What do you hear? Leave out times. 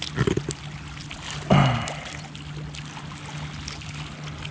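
Water trickling, gurgling and lapping against a plastic kayak hull as a caught fish is held over the side, with scattered small splashes and knocks and a steady low hum underneath.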